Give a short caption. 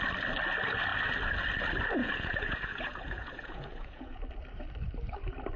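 Water splashing, sloshing and gurgling close to the microphone, rising and falling unevenly.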